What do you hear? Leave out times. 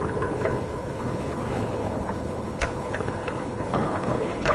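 Irregular small metallic clicks and scrapes of a screwdriver working against a centrifugal pump's metal casing and the pipe fitting at its outlet, over a faint steady hum.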